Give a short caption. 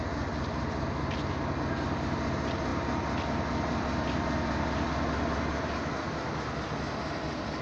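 GEU40 diesel-electric locomotive running as it rolls slowly along the platform.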